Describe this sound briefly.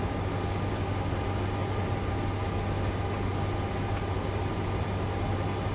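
Steady flight-deck noise of a Boeing 747-400 freighter on the ground with its engines running.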